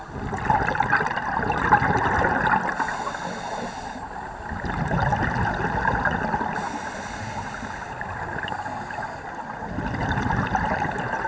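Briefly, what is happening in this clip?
Scuba diver breathing through a regulator, heard underwater.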